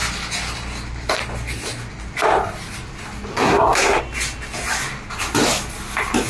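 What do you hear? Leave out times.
Molded pulp (cardboard) packaging being handled and pulled apart, with irregular scrapes, rustles and knocks against the desk as the upper tray is lifted off the laptop.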